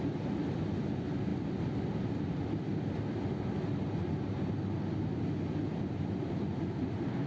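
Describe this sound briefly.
1957 Ford Thunderbird's Y-block V8 with its four-barrel Holley carburettor, heard from inside the car.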